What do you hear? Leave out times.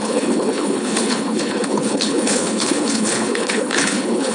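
Tiny plastic building bricks clicking as they are handled and pressed onto a small model.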